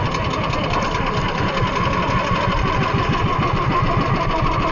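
Small engine of a motorised outrigger fishing boat running steadily under way, a fast, even chugging, with a sharp knock right at the end.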